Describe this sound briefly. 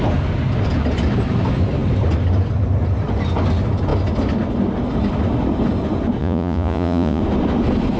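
Manx Electric Railway vintage electric tram running along the narrow-gauge line, a steady rumble of wheels on rail heard from on board.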